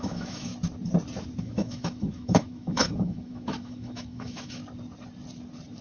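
Scattered light knocks and clinks of cookware and utensils being handled, loudest about two and a half and three seconds in, over a steady low hum.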